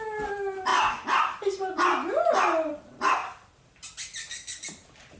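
Golden retriever vocalizing excitedly: a long whine falling slowly in pitch, then wavering, yodelling whines and short barks, and a brief hiss near the end.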